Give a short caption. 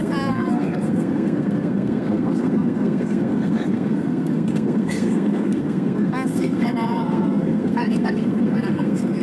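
Steady, loud, low cabin noise of a Boeing 737-8 MAX airliner, the engine and airflow noise heard from a passenger seat, with a faint steady hum. Voices break in briefly a few times.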